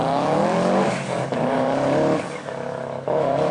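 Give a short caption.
Subaru rally car's engine revving hard, its pitch climbing and dropping again and again through gear changes and lift-offs as it is driven sideways through tight tarmac corners, with some tyre squeal.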